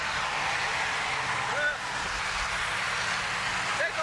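Steady rush of wind and road noise through an open car window at highway speed.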